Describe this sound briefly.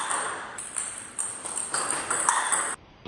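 A table tennis ball being hit back and forth in a fast rally, a quick series of sharp ball-on-bat and ball-on-table hits, each ringing briefly in the hall.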